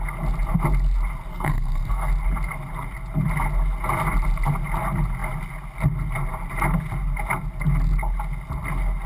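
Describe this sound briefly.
Water rushing and splashing along a racing outrigger canoe's hull and outrigger float as the crew paddles hard, with irregular splashes and knocks from the paddle strokes and a low rumble of wind on the microphone.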